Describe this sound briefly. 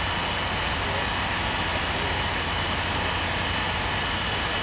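Steady drone of fire appliances' engines and pumps running hard to supply the water jets.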